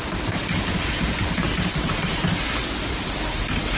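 Typing on a laptop keyboard: a quiet run of irregular key clicks as an address is entered.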